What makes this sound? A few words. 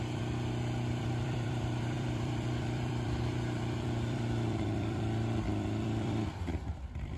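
garden tractor engine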